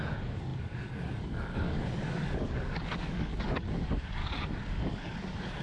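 Wind buffeting the rider's camera microphone while a mountain bike's tyres rumble over wooden boardwalk planks. The bike rattles along, with a few sharp clacks partway through.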